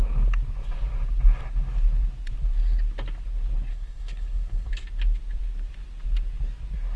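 Irregular light clicks and rustling from gloved hands handling riding gear close to the microphone, over a steady low rumble.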